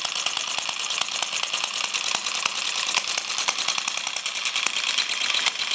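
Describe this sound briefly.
Homemade water-jacketed single-cylinder model engine running steadily, with a rapid, even firing beat and a light mechanical clatter.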